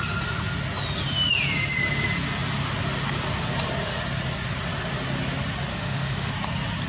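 Steady low rumble, with one high-pitched call sliding downward about one and a half seconds in.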